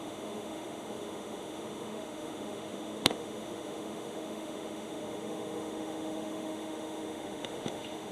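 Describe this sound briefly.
A steady machine hum with several low tones, broken by about five sharp clicks.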